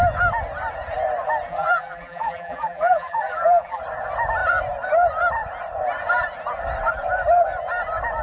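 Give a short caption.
Dense, continuous chorus of snow geese calling, many short overlapping high honks from a large flock.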